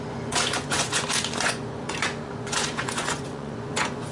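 Cookies being taken from their package and set down one at a time on a small silver tray: a scattering of irregular light clicks and short rustles.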